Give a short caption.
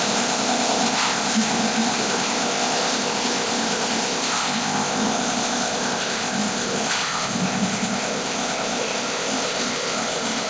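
Forage chopper driven by a small engine, running fast and shredding stalks fed in by hand: a loud, steady whirring hum over a dense rushing noise. The pitch dips briefly several times as bundles of stalks load the blades.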